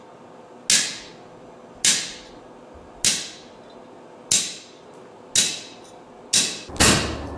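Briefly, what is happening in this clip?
Blacksmith's hammer striking a chisel held on a forged steel leaf on the anvil, cutting the leaf's veins.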